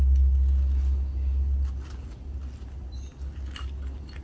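Gloved hands peeling and handling cut copper winding wire from a motor stator core: faint scattered rustling and a few light clicks, over a low steady hum that fades about two seconds in.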